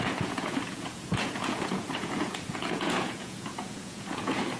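Gift wrapping paper and tissue paper crinkling and rustling faintly in short scattered bits as a pug puppy noses and tears into a present, with a sharper crackle about a second in.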